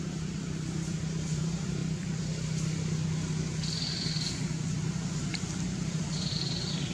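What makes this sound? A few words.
bird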